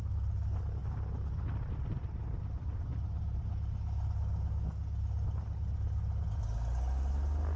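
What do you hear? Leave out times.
Cessna 172 XP floatplane's engine and propeller running at takeoff power during the water run, heard from outside the cabin with water rushing off the floats and wind buffeting the microphone.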